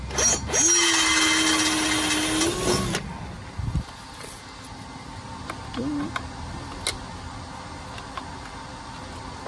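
Bosch cordless drill boring into rusty steel box section: a brief blip of the trigger, then the drill runs steadily for about two seconds with a whine and a hiss of the bit cutting, and stops. A thump and a sharp click follow.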